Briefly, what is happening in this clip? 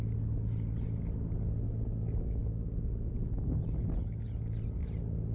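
Steady low hum of a boat engine running, with the sound of choppy water around the kayak.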